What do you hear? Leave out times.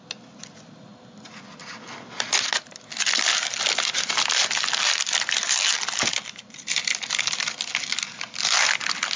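Plastic trading-card pack wrapper crinkling and tearing as it is ripped open by hand. After a few faint taps.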